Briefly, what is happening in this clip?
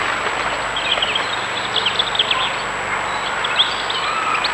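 Goldfinches twittering in short, scattered high chirps over a steady outdoor background hiss, with a few sharp ticks in between.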